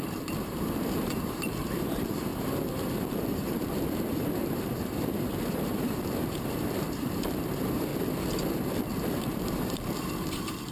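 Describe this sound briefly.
Loud, steady wind rush and road rumble on a GoPro mounted on the handlebars of a moving fixed-gear bicycle, with a few faint clicks.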